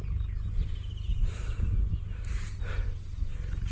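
Low, uneven rumbling noise on the microphone, with faint hissy sounds and a thin faint tone in the middle.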